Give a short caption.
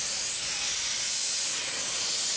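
1904 Metropolitan Extra First Class steam fire engine pumping, with a steady, loud hiss of steam.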